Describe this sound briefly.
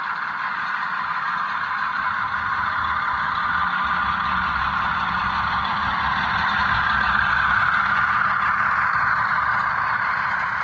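HO scale model locomotive with an Atlas motor and drive running on a model railroad layout: a steady whir and clatter of motor, gears and wheels on the rails.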